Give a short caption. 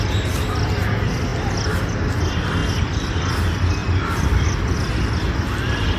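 Outdoor ambience: scattered bird chirps over a steady low rumble, with faint ticks here and there.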